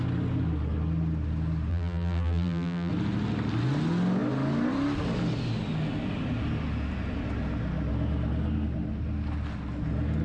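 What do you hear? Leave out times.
Turbocharged Hemi V8 of a Ford F-100 pickup running under load as it crawls an off-road trail.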